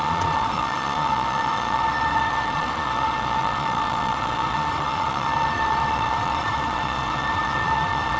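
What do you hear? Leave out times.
Steady high-pitched machine whine over a hiss from a powered-up airliner's systems while its elevator is moved.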